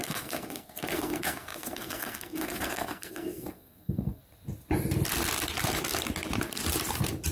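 Paper wrapping around fried chicken crinkling and rustling as it is handled and pulled open, with a louder, denser spell of crackling from about four and a half seconds in.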